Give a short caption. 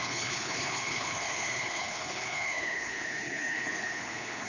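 Handheld electric rotary polisher running with its buffing pad on car paintwork, machine-polishing the paint. It gives a steady motor whine whose pitch drifts slowly up and down.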